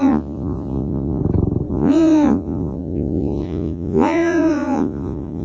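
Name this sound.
cat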